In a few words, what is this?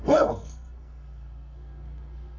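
dog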